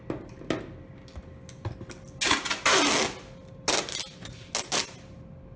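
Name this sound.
tape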